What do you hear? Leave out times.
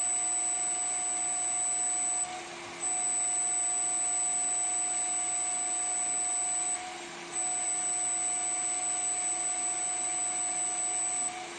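Small CNC lathe with a turret toolholder running a turning cycle on a metal part.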